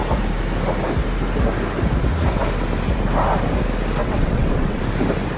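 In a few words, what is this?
pressure washer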